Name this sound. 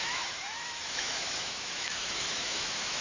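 ambient noise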